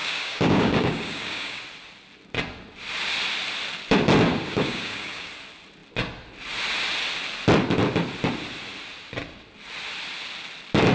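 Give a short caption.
Firework cake (100-shot Z-shape time rain coconut with multi strobe) firing shot after shot.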